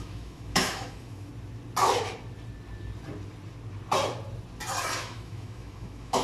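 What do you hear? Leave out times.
Metal spatula scraping and knocking against a wok during stir-frying.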